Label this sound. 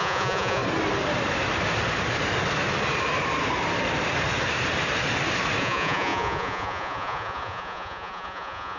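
train horn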